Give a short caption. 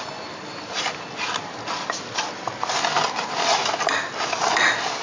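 A cup being turned and slid on a wooden tabletop, scraping and rubbing, with the two balls inside it rolling and knocking against its sides.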